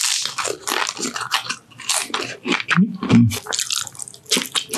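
A person taking big bites of cheese-covered fries and wrap close to the microphone, then chewing, with many quick crisp crunches and wet mouth sounds.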